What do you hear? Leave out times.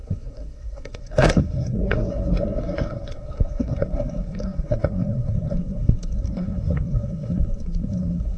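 Speargun fired underwater.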